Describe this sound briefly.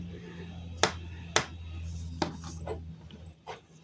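Small clicks and rubbing from handling the parts of a Littmann stethoscope: ear tips pushed onto the metal ear tubes and the steel chestpiece and its diaphragm turned in the hands.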